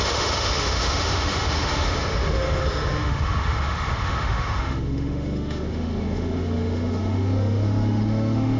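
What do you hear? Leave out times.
Ford F-150's 2.7-litre twin-turbo EcoBoost V6 accelerating through a Gibson 3-inch single side-exit aluminized cat-back exhaust. The engine note climbs and drops back several times as the transmission shifts up. It is heard at the tailpipe.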